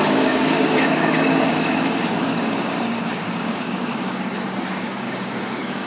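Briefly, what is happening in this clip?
Steady city traffic noise.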